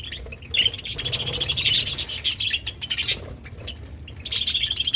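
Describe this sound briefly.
A large flock of budgerigars chirping and chattering continuously, many birds calling over one another.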